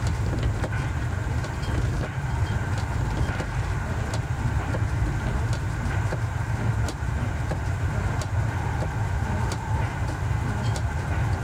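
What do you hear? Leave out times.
Swedish Y1 railcar, rebuilt with Volvo bus diesel engines, running at a steady speed and heard from the driver's cab. Its engine makes a steady low drone over the noise of the wheels on the rails.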